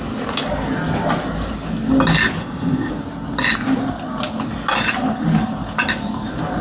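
Metal spoon scraping and clinking against a glass bowl as food is scooped up, in scattered short taps; the sharpest clink comes about four and a half seconds in.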